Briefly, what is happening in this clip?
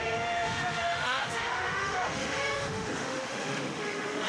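Several junior autocross buggies racing on a dirt track, their engines revving up and down together in a continuous loud chorus, pitches rising and falling as drivers accelerate and lift.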